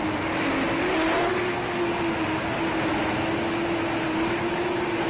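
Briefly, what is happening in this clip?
Hubsan H501SS quadcopter's brushless motors and propellers running hard on a 3S battery, heard from its onboard camera as a steady buzzing hum whose pitch wavers slightly with the throttle.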